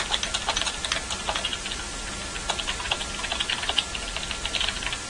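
Computer keyboard typing: faint, quick, irregular keystrokes, as lines of code are entered and edited.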